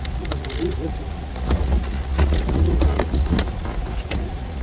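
Irregular clicks and knocks of a fishing rod, reel and kayak being worked while a bass is fought and landed, loudest about two to three and a half seconds in, over a steady low rumble.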